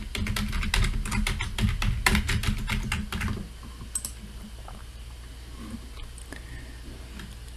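Typing on a computer keyboard, a quick run of keystrokes that stops about three and a half seconds in, after which only a faint low hum remains.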